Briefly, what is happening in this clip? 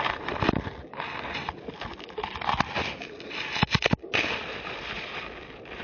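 River water gurgling and rushing around a camera held underwater, the sound muffled and rising and falling unevenly, with scattered sharp knocks and scrapes as it moves over the gravel bed.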